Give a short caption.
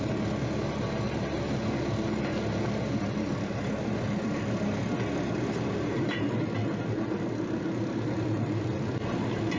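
Rail draisine running steadily along the track.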